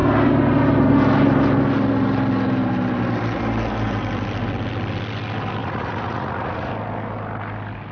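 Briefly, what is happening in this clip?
Two Curtiss P-40 fighters' piston engines running at idle.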